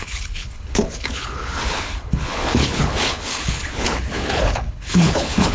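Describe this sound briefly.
Scraping and rubbing from work under a backhoe's transmission.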